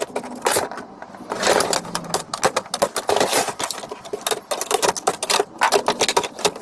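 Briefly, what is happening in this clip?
Plastic and metal parts of a VCR being handled and pulled apart, with quick irregular clicks, rattles and knocks.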